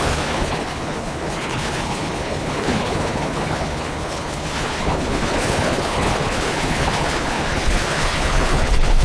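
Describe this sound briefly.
Waves washing against the rocks of the shore.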